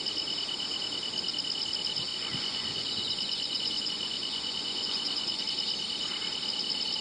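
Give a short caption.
Steady evening insect chorus from the reed bed: several high, continuous, finely pulsing trills layered together, one of which stops for a while and resumes. A few faint short chirps are scattered over it.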